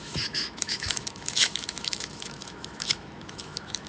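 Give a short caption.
Foil wrapper of a 2017 Chronicles baseball card pack being torn open and crinkled by hand, a run of irregular crackles.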